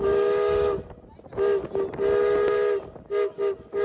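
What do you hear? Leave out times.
A boat's horn blown over and over in a lively pattern of short toots and longer blasts, each at the same two-note pitch, with short breaks between runs.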